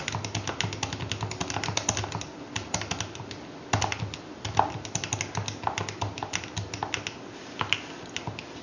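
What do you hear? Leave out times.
Buttons of a Texas Instruments TI-84 Plus graphing calculator being pressed in quick succession while numbers are keyed in.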